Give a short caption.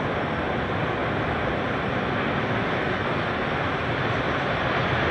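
Jet engines of a Boeing 747-400F freighter rumbling as it rolls out along the runway after landing.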